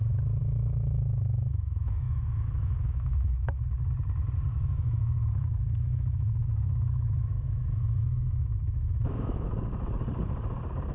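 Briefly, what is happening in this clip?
Honda CRF450RL's single-cylinder engine riding a trail.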